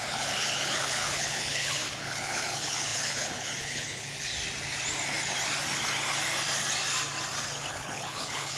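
Brushless electric 1/8-scale RC off-road buggies racing around the track, a steady high-pitched whir and hiss from their motors and tyres.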